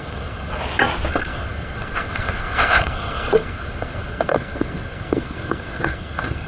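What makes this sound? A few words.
pouring water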